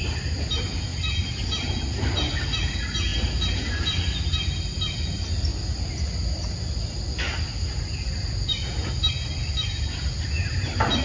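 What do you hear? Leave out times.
Outdoor forest ambience: a steady high insect drone and runs of short repeated bird chirps over a constant low rumble, with a couple of soft knocks.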